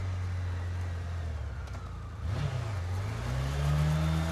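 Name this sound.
motorcycle engine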